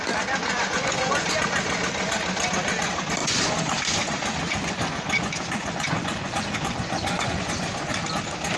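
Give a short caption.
A concrete mixer's engine runs steadily, with scattered knocks and clatter from the work.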